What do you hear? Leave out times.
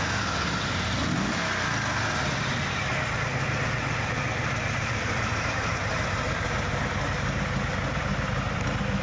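Harley-Davidson Street Glide's V-twin idling steadily.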